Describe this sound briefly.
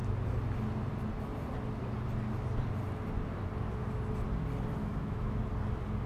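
Steady low engine hum over outdoor city ambience, holding even with no rise or fall in pitch.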